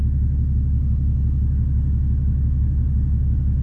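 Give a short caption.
Straight-piped 6.7-litre Cummins inline-six turbo diesel in a 2017 Ram 2500 idling steadily with a deep low rumble, heard from inside the cab.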